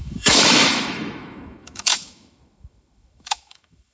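One shot from a Swiss M1911 infantry rifle in 7.5×55mm Swiss, a sharp crack about half a second in that echoes away over about a second and a half. It is followed by a couple of sharp metallic clicks from the straight-pull bolt being worked.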